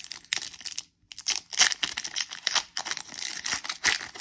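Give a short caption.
Foil trading-card pack wrapper being torn open and crinkled.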